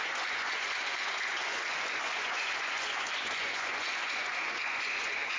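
An audience of students clapping steadily in a school auditorium, the applause cutting off sharply near the end.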